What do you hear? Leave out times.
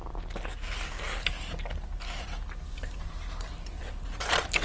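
Close-up eating sounds: chewing and biting, with a metal fork scraping and clicking against a styrofoam takeout container.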